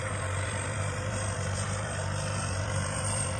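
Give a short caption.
Kubota M7508 tractor's turbocharged diesel engine running steadily under load while pulling a disc plough through soil.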